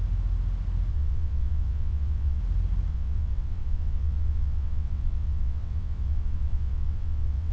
Ventilator vent I dont know how to describe this better ?